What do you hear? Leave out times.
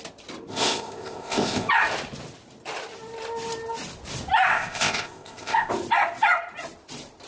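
A stiff broom sweeping straw litter across a coop floor and into a plastic dustpan, in scratchy strokes. Loud clusters of short, rapid animal calls, three to six in quick succession, break in again and again.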